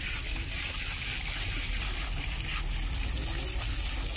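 Water from a garden hose spraying onto an elephant's hide and splashing onto wet concrete: a steady hiss.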